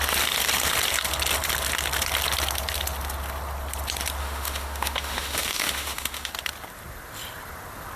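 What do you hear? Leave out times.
Water splashing and streaming out of a mesh fish keepnet as it is hauled out of the river onto the bank, with the wet net rustling.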